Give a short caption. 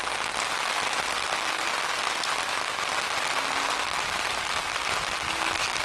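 Heavy typhoon rain falling steadily, a dense, even hiss that does not let up.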